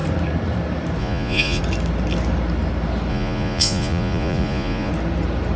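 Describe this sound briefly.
Hard objects clinking.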